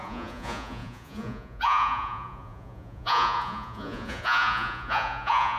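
Shetland sheepdog puppy barking: five high, sharp barks about a second apart, the first about one and a half seconds in and the fourth softer than the rest.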